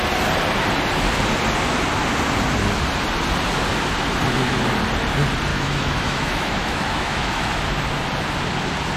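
Steady hiss of rain and traffic on wet city streets, with a low vehicle engine hum joining about halfway through.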